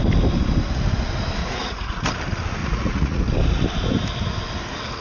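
Trampa electric mountainboard rolling over concrete, its pneumatic tyres rumbling under heavy wind buffeting on the camera microphone. A single sharp click comes about two seconds in.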